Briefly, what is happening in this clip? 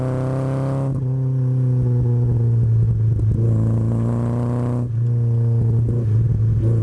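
1959 Triumph TR3A's four-cylinder engine heard from the open cockpit, driven hard on a sprint run. The revs climb, hold and drop several times as the car accelerates, lifts off and changes gear.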